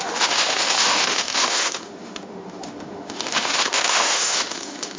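Disposable plastic piping bag crinkling as it is handled and pulled open, in two spells: about the first two seconds, then again for about a second later on.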